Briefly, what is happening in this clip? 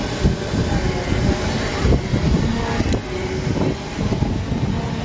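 Segway personal transporter's electric drive motors whining steadily as it rolls along, over a rough rumble of wind on the microphone.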